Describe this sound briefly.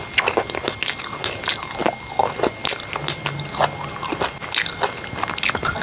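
Corn kernels crunched as they are bitten off the cob and chewed, close to the microphone. The crunches come as many short clicks.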